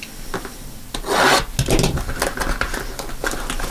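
Plastic shrink-wrap on a trading-card hobby box being scratched open and torn: irregular crinkling and crackling that starts faint and grows louder after about a second.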